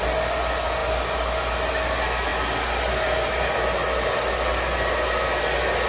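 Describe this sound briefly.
Handheld hair dryer running steadily, a continuous rush of air with a faint motor whine, blowing wet acrylic paint across a canvas.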